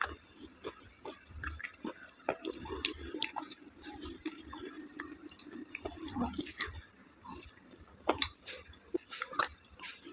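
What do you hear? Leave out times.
Wet chewing of soft, yogurt-soaked dahi vada, with moist mouth and lip smacks and many sharp little clicks.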